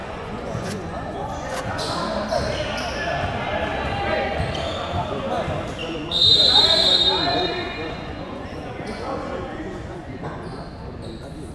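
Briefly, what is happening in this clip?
Indoor volleyball match with crowd chatter echoing in a large hall and scattered knocks of the ball being struck.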